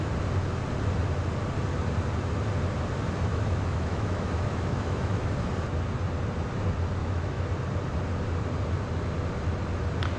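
Steady cockpit noise of a Beechcraft Premier 1A business jet in flight: rushing airflow over the fuselage with a constant low engine hum, the throttles pulled back for a descent. One brief click near the end.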